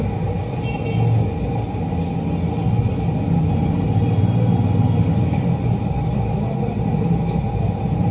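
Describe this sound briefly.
Steady low background rumble with a faint constant hum over it; no distinct event stands out.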